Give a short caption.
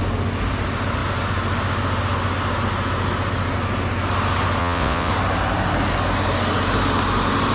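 A motor vehicle driving on the road: a steady low drone of engine and road noise with no change in pace.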